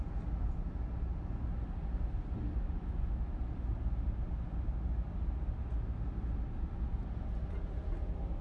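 Interior running sound of a Hanshin 9000-series electric train: a steady low rumble of wheels on rail, with faint steady motor tones over it.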